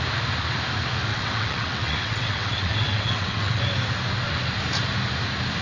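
Steady low rumble of idling vehicle engines under an even hiss.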